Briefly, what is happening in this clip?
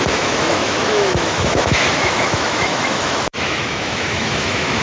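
Steady rushing of a waterfall and stream.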